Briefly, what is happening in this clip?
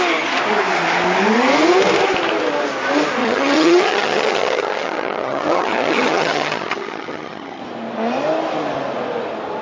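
Competition drift cars sliding at full throttle: engine pitch climbs and falls over and over as the throttle is worked, over a continuous hiss and screech of spinning, smoking tyres.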